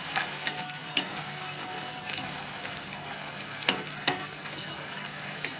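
Puris deep-frying in hot oil, the oil sizzling and crackling steadily as a perforated skimmer ladles oil over them. Two sharper clicks come about four seconds in.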